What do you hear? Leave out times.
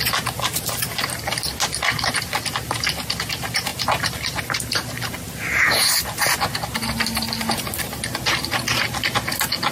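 Close-up eating sounds: a person chewing ramen porridge, with chopsticks and a wooden spoon clicking against a ceramic bowl and a clay pot.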